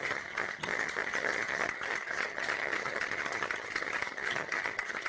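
Audience applauding the cast at a curtain call: dense, steady clapping that runs on without a break.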